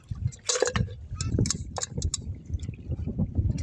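Shallow water splashing and sloshing in short, irregular splashes, the loudest about a second in.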